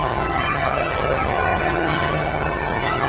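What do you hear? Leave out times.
A ring of church bells with a 30 cwt tenor in D, rung full circle in English change-ringing style.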